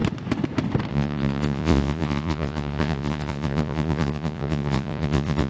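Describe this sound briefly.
Aerial fireworks shells bursting in rapid, overlapping succession: a continuous barrage of bangs with no let-up.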